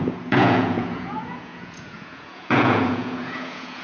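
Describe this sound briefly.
A few soft knocks.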